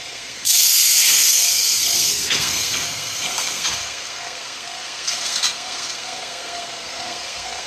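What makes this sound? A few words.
train air brakes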